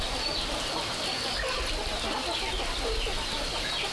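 Chickens clucking in short, scattered calls, with a few faint bird chirps.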